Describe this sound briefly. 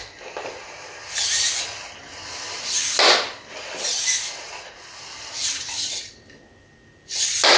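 A homemade Lego robot arm swinging a knife down at mushrooms on a plastic cutting board.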